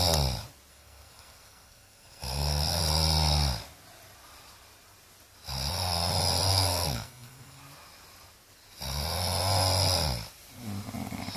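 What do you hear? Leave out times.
A sleeping man snoring.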